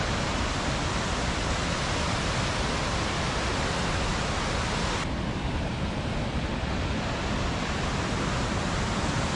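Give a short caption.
Waterfall and whitewater rapids: a steady rush of heavy water.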